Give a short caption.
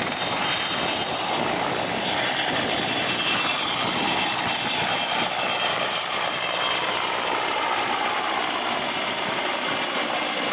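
Sikorsky S-64 Skycrane helicopter hovering low over the sea while its snorkel draws up water, the rotor and turbine noise mixed with spray and wind.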